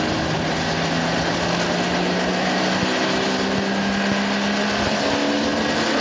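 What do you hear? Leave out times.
Case IH super stock diesel pulling tractor's turbocharged engine running on the line, its pitch climbing slowly.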